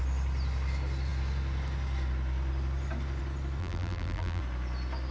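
Vehicle engine running steadily, a low, even hum with no change in pitch, with a few faint bird chirps above it.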